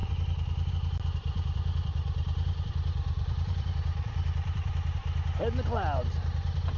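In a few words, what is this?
engine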